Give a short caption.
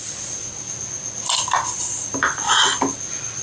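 A metal spoon scraping garlic paste out of a steel mixer-grinder jar and clinking lightly against the jar and a glass bowl.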